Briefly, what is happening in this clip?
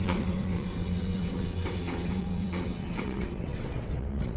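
Steel wheels of a freight train squealing.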